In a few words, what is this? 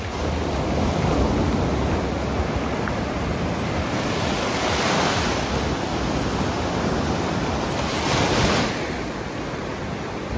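ocean surf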